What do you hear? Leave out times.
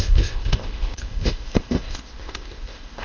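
Digging sticks and a curved metal blade stabbing and scraping into dry, compacted earth.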